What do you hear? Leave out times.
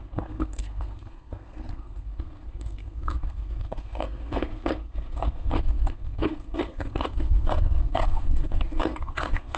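Close-miked chewing and crunching of rice with sambal and raw leafy greens, a dense run of small crisp bite and chew clicks.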